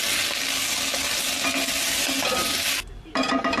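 Sliced carrots and red onions sizzling in an enamelled cast-iron casserole on a gas hob, stirred with a wooden spoon, a steady frying hiss with small crackles. It cuts off suddenly about three seconds in.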